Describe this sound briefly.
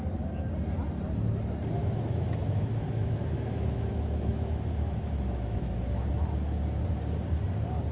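Small boat outboard motors running steadily on the water, with people's voices in the background.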